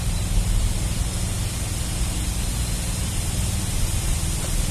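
A steady hiss with a low rumble beneath it, even throughout, with no distinct calls or knocks.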